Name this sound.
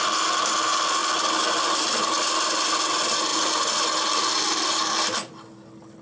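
bandsaw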